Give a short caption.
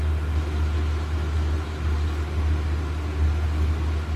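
Steady low mechanical hum with a faint higher whine, unchanging throughout.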